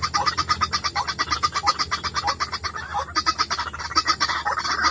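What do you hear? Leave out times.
White-breasted waterhen calls: a fast rattling run of notes.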